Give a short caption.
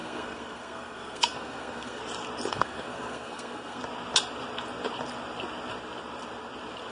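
A person chewing a mouthful of salad with the mouth closed.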